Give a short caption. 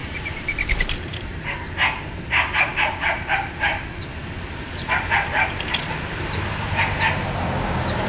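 Outdoor ambience.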